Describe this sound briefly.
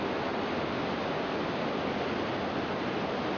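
Iguazu Falls' waterfalls: a steady, unbroken rush of heavy falling water, even in level throughout.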